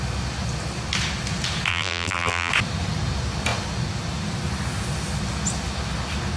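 Snooker cue and balls clicking: a single tap a little over half a second in, then a quick cluster of sharp clicks and knocks between about one and a half and two and a half seconds in, and one last click near four seconds, over a faint low hum.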